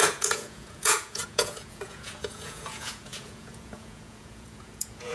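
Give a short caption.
Several sharp clicks and knocks of switches and handling at the DC motor speed control.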